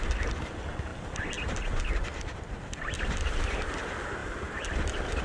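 Wind buffeting the microphone with heavy rumble, over surf washing against the rocks, with a few short splashy crackles.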